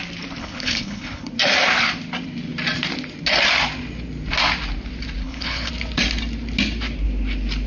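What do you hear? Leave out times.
Irregular sharp knocks and short crunching, scraping rustles, like hard materials being handled and shifted.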